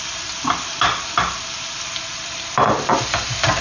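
Onions and garlic frying in oil and butter in a non-stick pan, a steady sizzle. A silicone spatula clicks against a plate a few times in the first half and knocks against the pan in a louder cluster about three seconds in.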